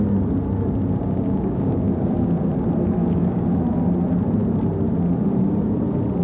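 Super stock pulling tractor's engine running flat out under full load during a pull, a loud, steady drone.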